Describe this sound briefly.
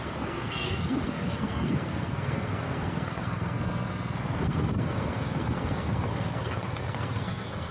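Steady hum of road traffic, with a few short vehicle horn toots.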